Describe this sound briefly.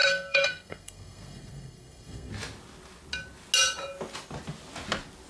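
A metal slotted spoon clinking against a white stock pot as cooked vegetables are lifted out, in several short clusters of sharp, ringing clinks.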